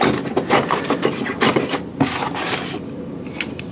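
Small black airsoft rifle parts being lifted out of a foam packing insert by hand: a string of light clicks and knocks, with foam rubbing and scraping between them.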